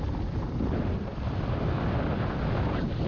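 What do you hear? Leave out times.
Wind buffeting a chest- or helmet-mounted GoPro Hero 7 Black's microphone during a fast snowboard descent.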